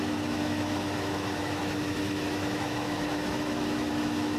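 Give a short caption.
Steady hum of a CNC router and its vacuum hold-down pumps.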